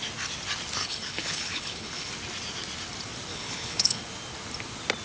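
A pug puppy and a Labrador retriever at play on grass: faint rustling and ticking, with a few short sharp sounds, the loudest about three and a half seconds in and a click about a second later.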